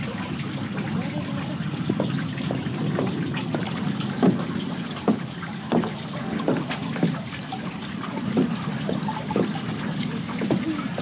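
Pond water splashing and dripping around a slowly swimming person: soft, irregular small splashes and drips, the sharpest about four and five and a half seconds in.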